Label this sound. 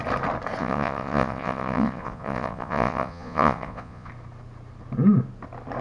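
chip bag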